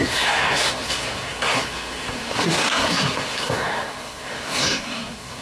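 A pig in a stall breathing heavily, with a few irregular breathy snorts; it sounds like a person breathing hard.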